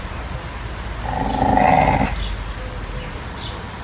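Dog growling once with a rubber Kong toy held in its mouth, the growl swelling and fading over about a second midway through.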